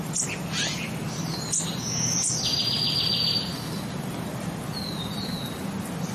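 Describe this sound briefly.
Birdsong.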